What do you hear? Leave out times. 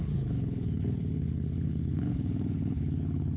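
Harley-Davidson V-Rod motorcycle engine idling steadily.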